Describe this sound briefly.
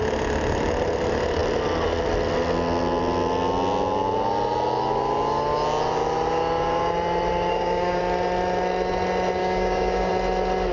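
Small gasoline engine of a stand-up Go-Ped-style scooter running under way, its pitch rising and falling with the throttle.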